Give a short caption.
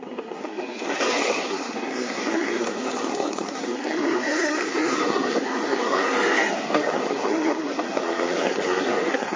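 Two-stroke motorcycle engines running on the move, their pitch repeatedly rising and falling as they rev up and ease off.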